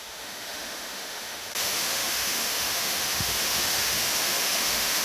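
Steady rushing of flowing water, as from a stream running full. It turns abruptly louder and brighter about one and a half seconds in and drops back just as abruptly near the end.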